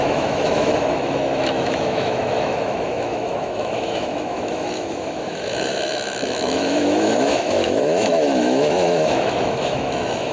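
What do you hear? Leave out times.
Two-stroke dirt bike engine heard from on board while riding a trail, repeatedly revving up and dropping back as the throttle is worked.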